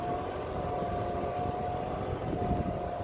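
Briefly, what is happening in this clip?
A Thai kite hummer (sanu), a bamboo bow with a taut strip, humming in the wind of a moving motor scooter.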